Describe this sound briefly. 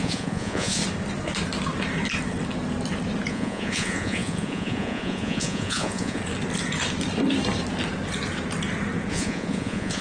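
Close-up eating sounds of fried rice and fried chicken eaten by hand: chewing and biting, with scattered small clicks of fingers and food against plates.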